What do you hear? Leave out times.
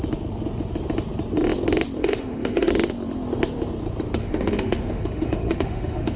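Dirt bike engine running as it is ridden along a rough, rutted dirt trail, with frequent clattering knocks from the bike jolting over bumps.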